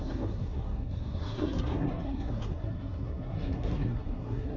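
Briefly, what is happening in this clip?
Strong wind buffeting the microphone on a boat at sea, a heavy fluttering rumble with scattered knocks.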